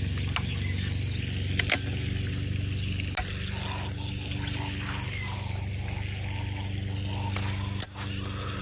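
A steady low motor-like hum, with four sharp clicks, about a second, one and a half, three and seven and a half seconds in.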